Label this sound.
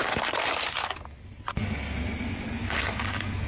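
car tyre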